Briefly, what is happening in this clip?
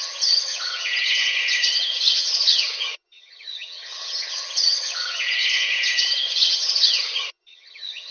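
Birds chirping with a buzzing trill, as a short clip looped over and over.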